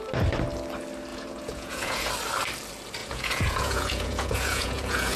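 Wooden spoon stirring boiled green chickpeas into sizzling masala in a steel pressure-cooker pot, with scraping strokes over a frying hiss. A metal clunk sounds about a third of a second in, as the emptied steel cooker is set down.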